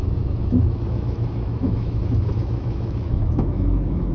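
Steady low rumble of a car's engine and running gear, heard from inside the cabin while driving in slow traffic.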